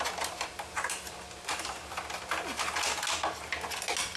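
Scattered light clicks and taps at irregular intervals as hands work a part loose from a table tennis robot's plastic housing.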